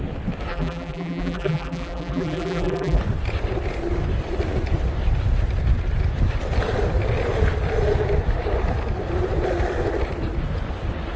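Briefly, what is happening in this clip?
Mountain bike riding fast down a rough dirt and gravel track: wind buffeting the microphone over tyre noise, with the bike rattling and clattering over stones.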